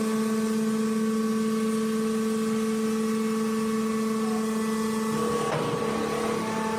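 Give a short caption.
Hydraulic wood-shavings bagging baler running, its motor-driven pump giving a steady hum.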